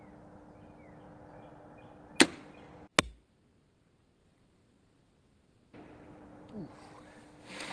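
Barnett Predator compound crossbow firing: a single loud, sharp crack of the string's release, then under a second later a second sharp crack with a low thud as the bolt strikes the bag target at 100 yards.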